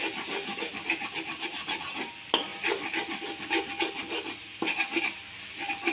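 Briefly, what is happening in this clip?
Spice paste sizzling in oil in a wok.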